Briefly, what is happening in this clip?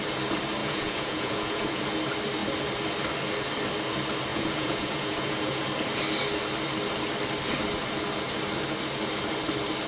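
Kitchen faucet running a thin stream into a stainless steel sink: a steady hiss of falling water.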